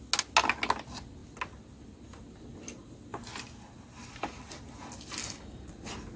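Light clicks and rattles, a quick cluster about half a second in and then a few single ones: test wires and crocodile clips being handled and clipped onto a car radiator fan's connector wires.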